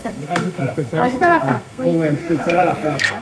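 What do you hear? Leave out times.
Cooking noise from a pot of stew being stirred on a gas ring, under voices chatting, with a few sharp clinks of utensils.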